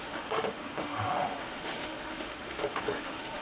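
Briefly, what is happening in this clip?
Beef bulgogi broth bubbling in an electric hot pot, a steady hiss.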